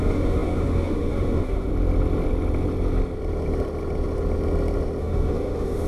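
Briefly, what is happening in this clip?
Lance PCH 125 scooter's 125 cc single-cylinder engine running steadily while the scooter is ridden up a road, with a low wind rumble throughout.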